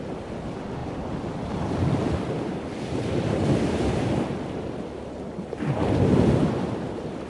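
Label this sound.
ocean surf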